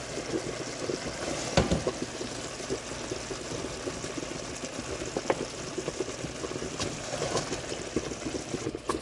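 Brown stew sauce bubbling at a simmer in a sauté pan, a steady dense crackle of small pops, with one sharper tap about two seconds in.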